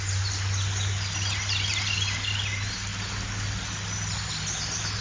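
Outdoor streamside ambience: small birds chirping in quick, repeated falling notes over a steady rush of flowing creek water and a low steady hum.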